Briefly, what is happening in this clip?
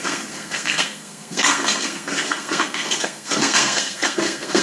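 Hollow plastic Easter eggs clattering and clicking against each other as hands rummage through a pile of them, in quick irregular bursts.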